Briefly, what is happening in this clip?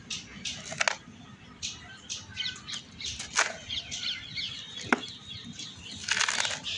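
Dry moulded cups of yellow soil crushed in the hand: crisp crackles and gritty crunches.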